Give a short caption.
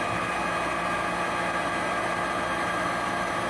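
Okamoto IGM-1E universal internal grinder running under power: a steady motor hum with several whining tones.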